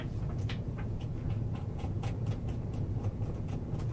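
A Torx T25 screwdriver turning a screw in the hood of a Sanitaire SC899 upright vacuum: a run of small, irregular clicks and ticks as the bit works in the screw head, over a steady low hum.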